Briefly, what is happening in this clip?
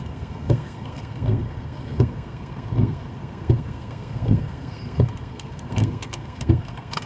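Car heard from inside the cabin, creeping in rain-wet traffic.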